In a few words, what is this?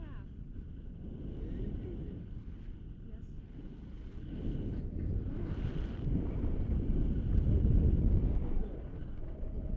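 wind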